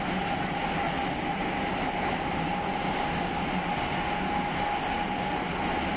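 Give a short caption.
Prague Metro Line B 81-71M train running at speed.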